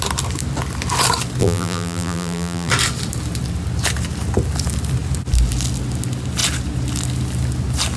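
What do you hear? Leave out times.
Soft butter slime squeezed, stretched and folded by hand, giving irregular small clicks and crackles, over a steady low hum.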